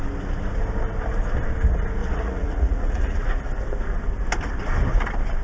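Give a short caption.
2015 Jeep Wrangler Unlimited Rubicon's 3.6-litre V6 ticking over low and steady.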